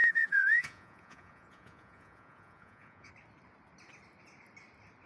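A single loud whistled call about a second long near the start, sliding up, wavering, dipping briefly and rising again at the end. It sits over a steady background rush, with a few faint high chirps later on.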